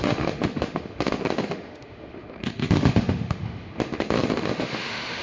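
Fireworks display: aerial shells bursting in rapid clusters of bangs and crackles, with a steady hiss lasting about a second and a half near the end.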